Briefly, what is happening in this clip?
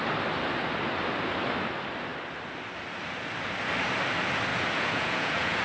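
Swollen, muddy river rushing fast over rocks and through rapids.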